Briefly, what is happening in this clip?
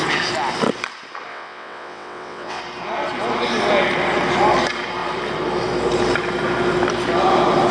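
Hockey skates scraping and carving on rink ice as players skate in.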